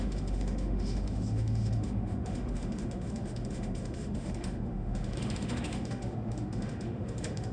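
Scissors cutting the bangs of a wig, a run of light, crisp snips and clicks.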